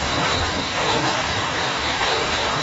中路坑生態園區, 埔里鎮桃米里 - Next to the pool
Next to the pool, Bird calls
Zoom H2n MS+XY
Nantou County, Taiwan, 10 June 2015, 06:51